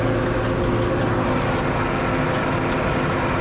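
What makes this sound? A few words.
farm machine engine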